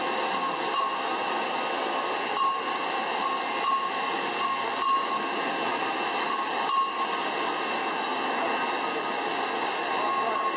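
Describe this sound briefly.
BEMATO BMT 1300NCT NC radial drill running and drilling into a steel ring.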